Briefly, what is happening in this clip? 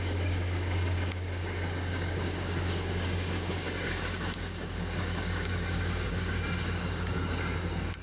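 EMD F40PH-3C diesel locomotive hauling a commuter train past: a steady low diesel drone with rail and wheel noise.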